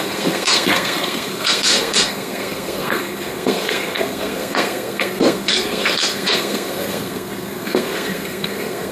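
Light, irregular clicks and taps from a basset hound moving about on a hard floor: claws on the floorboards and its metal chain collar.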